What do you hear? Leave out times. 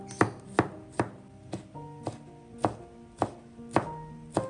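Kitchen knife chopping shallots, garlic and red chillies on a plastic cutting board.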